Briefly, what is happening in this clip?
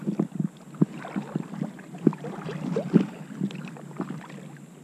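Kayak paddle strokes: the blades dipping and pulling through the water with splashes, swishes and drips, coming in irregular runs with a couple of short lulls.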